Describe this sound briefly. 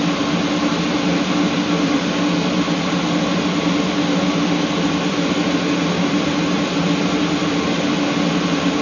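Steady hum of a running electric motor, two low tones over an even hiss, with no change.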